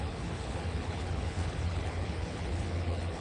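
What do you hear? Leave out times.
Passenger train of a State Railway of Thailand rapid service running steadily on an elevated track, heard from an open window of a carriage. The wheels on the rails make a continuous low rumble.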